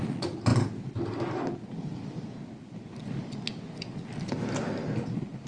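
Die-cast toy car handled in the fingers and set down on a mat: faint scattered clicks and light taps, with a sharper click a little before the end.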